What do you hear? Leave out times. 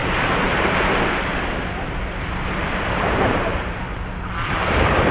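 Small waves washing steadily onto a sandy lake shore, with wind buffeting the microphone.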